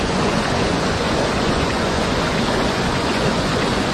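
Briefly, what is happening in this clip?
Water falling in thin streams over a concrete wall and splashing into the pool below: a steady rush of falling water.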